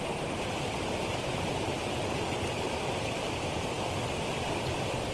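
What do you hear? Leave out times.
Small woodland waterfall: water cascading steadily over a rocky streambed.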